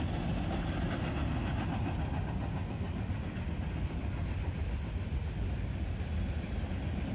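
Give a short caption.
Freight train passing close by.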